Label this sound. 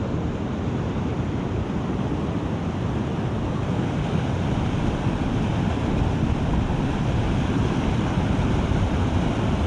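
waterfall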